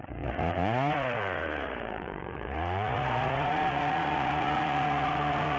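Stihl two-stroke chainsaw coming up just after the start, revving up and back down once, then held at full throttle with a steady high pitch from about halfway, as it trims the end of a wooden plank.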